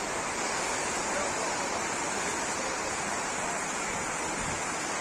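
Steady, even rush of mountain water from a torrent or cascade beside the trail.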